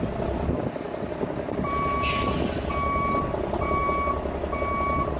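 A vehicle's reversing alarm beeping, five single-pitch beeps about a second apart, over a low engine rumble. A short hiss comes just before the beeps begin and another as they stop.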